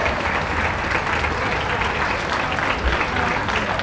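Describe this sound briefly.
Ringside audience applauding steadily, many hands clapping at once.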